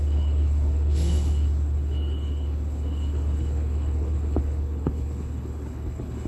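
A Long Island Rail Road train of C3 bilevel coaches standing at the platform, with a steady low rumble. A short hiss of air comes about one and a half seconds in, and a few sharp clicks come near the end.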